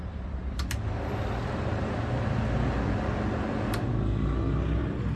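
Ryobi 18-volt One+ P3320 portable fan running, with a low hum and a steady rush of air. Its rocker speed switch clicks about a second in, and the airflow grows louder after it. Further clicks come near four and five and a half seconds.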